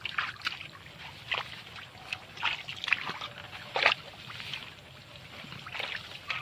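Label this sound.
water splashing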